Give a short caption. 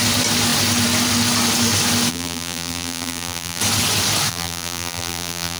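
Rohu fish steaks frying in a thick spice paste in a karahi: a steady sizzle.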